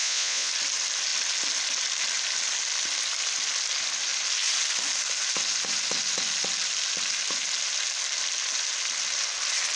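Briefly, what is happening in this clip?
Onion-tomato masala with spices and salt frying in oil, sizzling steadily while a metal spoon stirs it and clicks and scrapes against the metal pot.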